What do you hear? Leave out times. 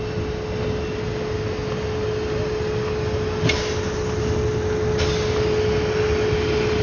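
Narrow-gauge steam locomotive.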